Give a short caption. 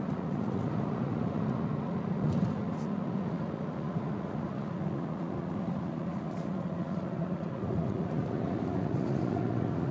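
Engine and tyre noise heard inside a car's cabin while driving along a road at a steady pace. The engine note holds steady, shifting in pitch now and then.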